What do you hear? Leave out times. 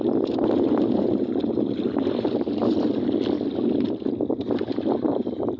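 Steady rushing noise aboard a small fishing boat, with wind buffeting the microphone and many small knocks and crackles.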